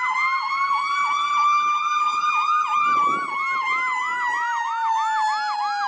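Emergency vehicle sirens: a fast yelp, about three to four sweeps a second, sounding together with a slow wail. Both fall in pitch from about three seconds in, with a brief low rumble of a vehicle going by.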